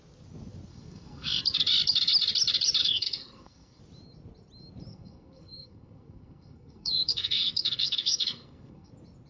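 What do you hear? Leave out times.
Dartford warbler singing: four bouts of rapid, scratchy warbling.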